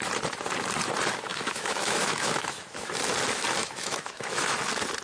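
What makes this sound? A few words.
plastic sheeting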